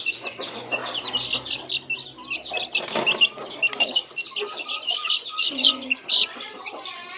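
Young black chicks peeping rapidly and continuously in short high cheeps while one is being caught by hand, with a brief scuffle about three seconds in.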